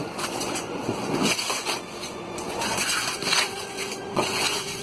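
Plastic bubble wrap rustling and crinkling as it is pulled off and handled by hand, with a few sharp crackles.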